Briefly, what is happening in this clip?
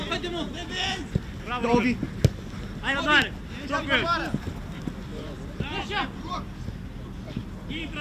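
Footballers shouting to each other across the pitch in short calls, with a few sharp thuds of a football being kicked.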